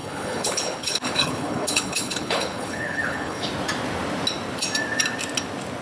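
Light metallic clinks and ticks in irregular clusters as a chain rivet tool and wrench are worked on the new motorcycle chain's master link. A short high chirp sounds twice.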